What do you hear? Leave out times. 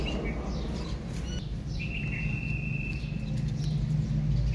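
Small birds chirping in short rising calls, with a few held whistled notes, over a steady low rumble.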